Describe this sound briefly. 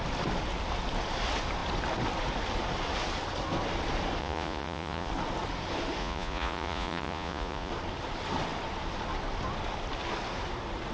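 Steady wind buffeting the microphone over surf and breaking waves, with the low drone of boat engines mixed in.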